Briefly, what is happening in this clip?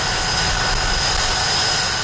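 Rolls-Royce Spey Mk 250 turbofan engines of a Hawker Siddeley Nimrod MR2 running on the ground: a steady loud rush with high whining tones.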